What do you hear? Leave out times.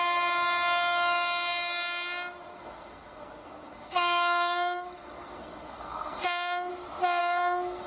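WAP7 electric locomotive's horn.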